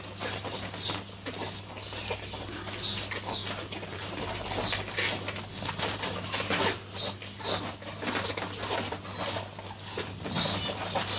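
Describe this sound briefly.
Young Shih Tzu puppies nursing: faint wet suckling and smacking clicks.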